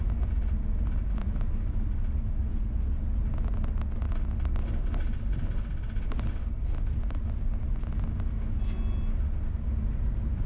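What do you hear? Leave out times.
City bus driving along a road: steady engine and road rumble with scattered rattles and clicks.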